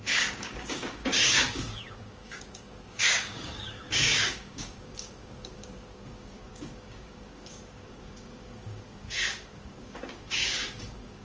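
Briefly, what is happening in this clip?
Scattered, irregular clicks and taps as multimeter test probes and wires are handled against a wiring-harness connector, with a faint steady tone underneath.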